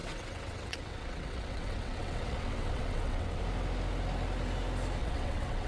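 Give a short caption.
2007 UD truck's diesel engine being started right after a fuel filter change.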